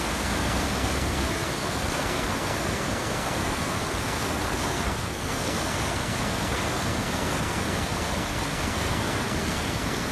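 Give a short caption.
A river in spate after heavy rain, its white-water rapids rushing loudly and steadily around the stone bridge.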